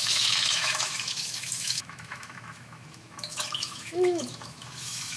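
Water poured from a measuring cup into a hot pan of melted butter, oil and miso, splashing and hissing for about two seconds before it cuts off. A short hummed note comes a little after the middle.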